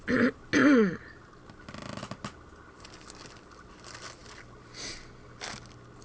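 A person clearing their throat twice in quick succession, two short voiced sounds falling in pitch about half a second and a second in.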